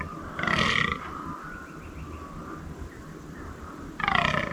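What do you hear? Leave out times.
A fallow buck croaking in the rut.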